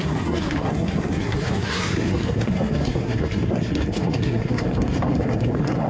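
Steady rush of wind buffeting the microphone over engine and road noise from a vehicle on the move.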